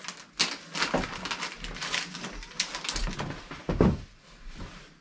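Paper and plastic packaging rustling and crinkling in the hands as a boxed kitchen gadget is opened and its paper insert pulled out. There is one brief pitched sound about four seconds in.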